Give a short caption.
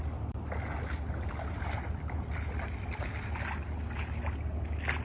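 Shallow water sloshing and splashing in short bursts as a man wades and handles a wet cast net, over a steady low rumble.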